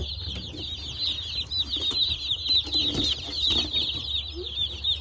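A brood of newly hatched Cornish Cross meat chicks peeping continuously: many short, high, downward-sliding chirps overlapping in a steady chorus.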